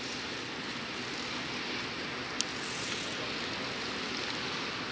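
Piper PA-28-161 Warrior III's four-cylinder piston engine running steadily at a distance, under a steady hiss. One sharp click about two and a half seconds in.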